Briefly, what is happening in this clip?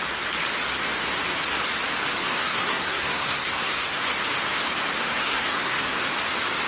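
Steady rain falling: an even, unbroken hiss with scattered sharper ticks of individual drops.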